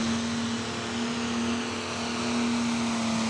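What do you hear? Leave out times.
Turbocharged 466-cubic-inch diesel pulling tractor under load.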